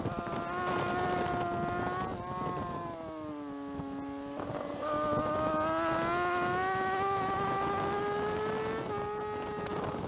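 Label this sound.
motorcycle engine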